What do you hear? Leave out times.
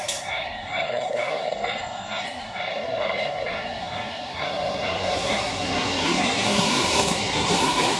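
Semboku Rapid Railway 7020 series electric train passing through the station at speed, a loud rushing roar of wheels with rapid clacking over the rail joints.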